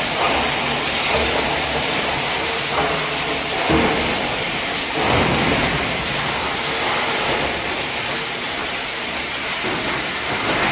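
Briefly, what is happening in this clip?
Horizontal hammer mill running under load and crushing scrap aluminum engine block into small chips: a loud, steady rushing din with a strong hiss.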